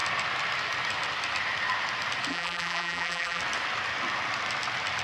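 Model freight cars rolling steadily past close by, their wheels clicking in a fast, regular patter over the track with a constant whir.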